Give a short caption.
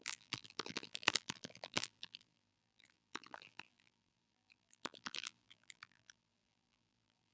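Computer keyboard typing: several short runs of keystrokes with pauses between them.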